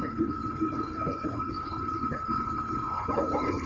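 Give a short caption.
Electric commuter train running, heard from inside the carriage: steady running noise with a steady high tone throughout and scattered light knocks.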